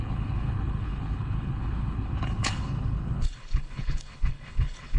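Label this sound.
footsteps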